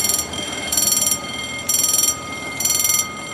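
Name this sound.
level crossing bell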